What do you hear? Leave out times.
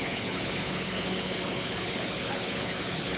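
Steady machine hum: a constant low drone with a few fainter steady tones over a broad hiss, not changing in pitch or level.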